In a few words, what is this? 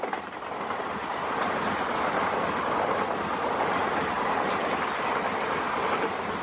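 diesel train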